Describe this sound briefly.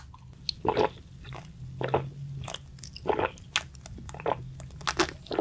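Aluminium can of non-alcoholic beer opened with a few sharp snaps of the pull-tab.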